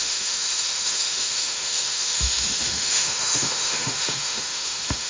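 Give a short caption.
Broccoli and garlic frying in oil in a hot pan, a steady sizzle as soy sauce is poured in.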